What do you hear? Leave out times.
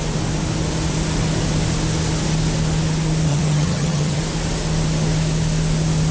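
Industrial plant machinery running steadily: a constant low hum with an even rushing noise over it.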